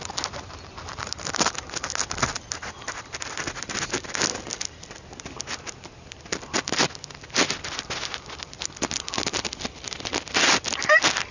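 Irregular rustling and crinkling close to the microphone, with scattered clicks, like clothing or gear being shifted. About ten and a half seconds in there is a brief wavering higher-pitched sound.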